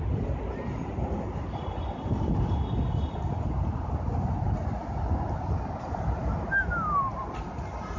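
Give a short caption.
Outdoor ambience on an open deck.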